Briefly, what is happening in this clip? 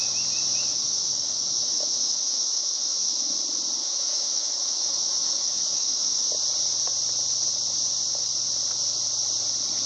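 Dense, steady insect chorus, high-pitched and unbroken, without pauses or changes.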